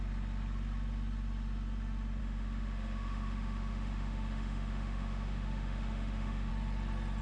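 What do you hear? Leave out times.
Mahindra 1626 compact tractor's three-cylinder diesel engine running steadily.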